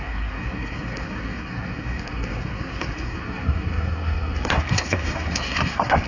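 Paper pages of a rule book being turned: a quiet stretch with a faint low hum, then a quick run of crisp paper rustles and flaps about four and a half seconds in.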